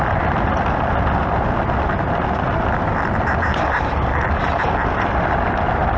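Oxelo Town 9 EF V2 kick scooter rolling over asphalt: a steady rumble and hiss of the wheels on the road, with a few small knocks from bumps.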